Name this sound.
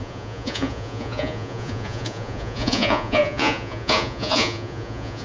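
stand mixer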